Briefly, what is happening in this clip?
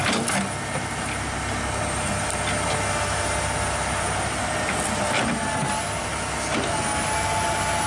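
Komatsu PC200-8 hydraulic excavator working its bucket into the dirt: the diesel engine runs steadily under load with a steady hydraulic whine, and a few sharp metallic clanks come from the bucket and tracks.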